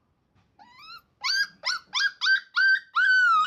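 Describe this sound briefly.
A puppy barking in short, high-pitched yips and whines.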